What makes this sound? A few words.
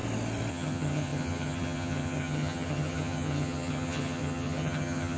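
engine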